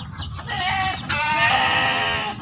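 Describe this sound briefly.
Flock of chickens clucking and calling.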